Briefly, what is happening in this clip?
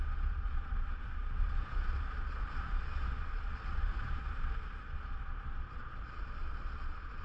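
Wind buffeting the microphone of a camera on a moving motorcycle, over the steady drone of the motorcycle's engine and tyres.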